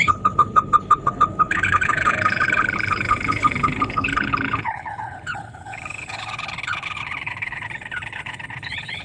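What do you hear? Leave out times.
A chorus of frogs croaking in a rice paddy, many calls overlapping, with repeated quick rising chirps.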